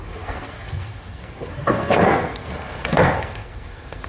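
Wooden chairs being pulled out and shifted as people sit down at a table: two scraping knocks about a second apart, the first longer, the second sharper.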